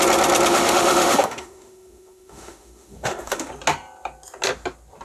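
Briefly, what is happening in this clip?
Electric sewing machine stitching a seam through quilt cotton, running in stretches.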